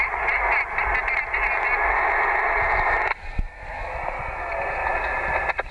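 Radio transceiver's speaker tuned to the 27 MHz (11 m) band: band-limited static and hiss with a faint, garbled voice from a distant station coming through, dropping to a weaker hiss about three seconds in.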